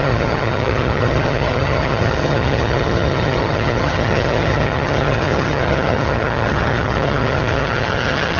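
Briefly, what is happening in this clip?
EMD GP38-2 and GP39 diesel locomotives running steadily as they pull a cut of hopper cars at slow switching speed, with the cars' wheels rolling over the yard track.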